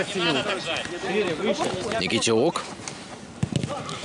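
Men's voices calling out during a football match, followed near the end by two short sharp thuds of a football being kicked.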